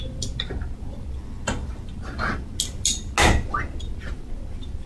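Aluminium forearm crutches clicking and tapping at irregular intervals as a person in leg braces walks slowly with a four-point gait. The loudest click comes about three and a half seconds in.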